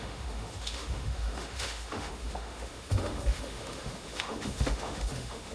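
Low rumble of a handheld camera being moved, with scattered light knocks and shuffling as a small group walks through a room, and faint murmured voices.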